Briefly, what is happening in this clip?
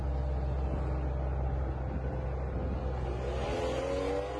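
Modified BMW F-chassis exhausts, running a valved sport axleback and/or catless downpipes.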